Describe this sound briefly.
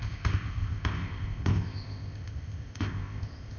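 A basketball dribbled on a hardwood gym floor before a free throw.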